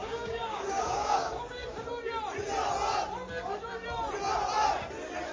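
A crowd of protesters shouting slogans together, the chant coming in repeated loud phrases about every second or so.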